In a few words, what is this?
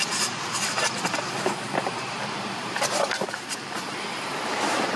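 osprey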